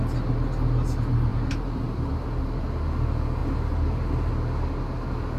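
Steady low rumble of a road vehicle, with a brief faint high chirp about one and a half seconds in.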